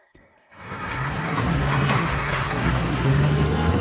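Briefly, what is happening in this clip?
Heavy truck engine passing by.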